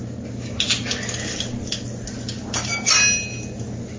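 Metal garlic press working over a stainless-steel skillet: a few faint clicks, then about three seconds in a sharp metallic clink that rings briefly, the press knocking against the pan.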